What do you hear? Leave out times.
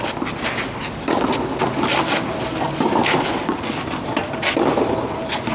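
Tennis play on a clay court: irregular sharp knocks of the ball on rackets and the court, with footsteps on the clay and voices at times.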